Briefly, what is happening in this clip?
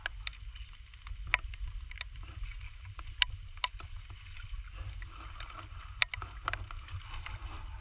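Footsteps wading and splashing through shallow muddy water in the rain, with many sharp ticks of raindrops over a steady low rumble.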